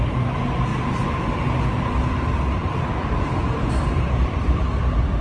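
Sydney Trains Waratah double-deck electric train departing an underground platform, its carriages rolling past with a steady running noise and a thin steady whine; the low rumble grows stronger near the end as the rear cab goes by.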